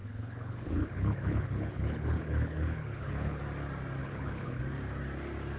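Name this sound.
ATV engine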